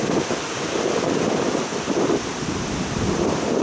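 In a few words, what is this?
wind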